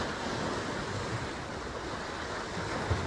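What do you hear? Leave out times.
Sea waves washing and breaking over the rocks of a breakwater, a steady rushing surf.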